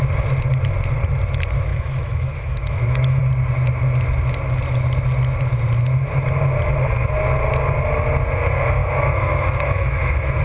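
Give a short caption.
Stormy wind rushing and buffeting over the microphone of a camera moving fast along a wet sand beach, with the steady rumble of the chase vehicle underneath.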